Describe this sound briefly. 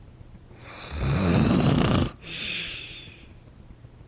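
A man snoring in his sleep with his mouth open.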